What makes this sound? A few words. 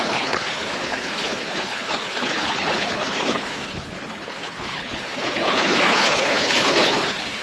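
boat bow wave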